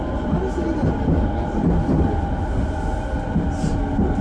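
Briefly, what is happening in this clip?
Inside a moving electric commuter train: a steady low rumble with irregular clacks and knocks of the wheels over the rail joints, and faint steady whining tones over it.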